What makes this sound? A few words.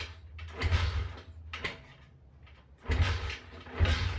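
motorcycle engine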